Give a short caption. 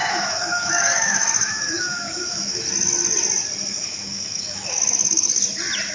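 Roosters crowing several times over a steady, evenly pulsing insect chorus, with small birds chirping in between. This is early-morning outdoor ambience.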